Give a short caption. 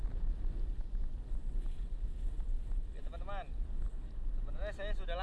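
Wind rumbling steadily on the microphone.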